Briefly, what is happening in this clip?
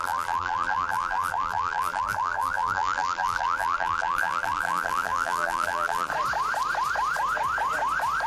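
Emergency siren in rapid yelp mode.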